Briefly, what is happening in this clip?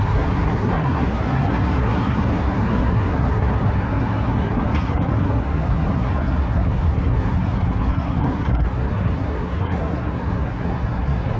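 Steady outdoor city ambience: a low, even rumble of road traffic with no single event standing out.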